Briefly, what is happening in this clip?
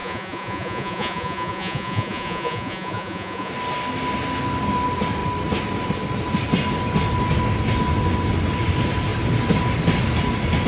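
A container freight train rolling past as it pulls away, the flatcars' wheels clicking over the rail joints.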